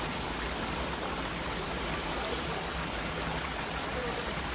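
Steady rush of a waterfall and the shallow stream flowing below it.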